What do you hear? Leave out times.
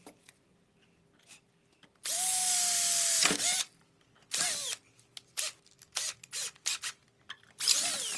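Hitachi cordless drill boring through a copper bar.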